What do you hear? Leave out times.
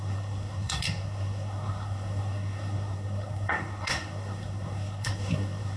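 Metal spoon clinking against a glass dessert cup and ceramic bowl as cream is spooned and scraped over a layered dessert: about a dozen sharp clinks, some in quick pairs. A steady low hum runs underneath.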